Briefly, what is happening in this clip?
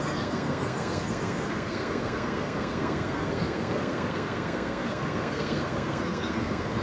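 Steady rushing of a rain-swollen jungle stream, a dense even noise, with faint high bird chirps above it.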